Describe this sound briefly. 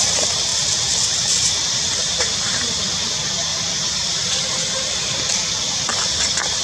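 Steady outdoor ambience: an even, high insect drone.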